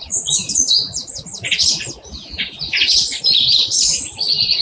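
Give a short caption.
Songbirds singing, a steady run of quick chirps and rapid trills.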